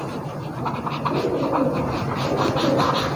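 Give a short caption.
Cotton bud rubbing in faint short strokes over charcoal pencil shading on drawing paper, blending the charcoal.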